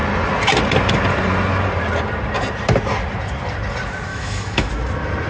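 A few sharp clicks and knocks from handling the Mercedes-Benz Sprinter's fuel-filler flap and cab door, the loudest about two and a half seconds in, over a steady low hum.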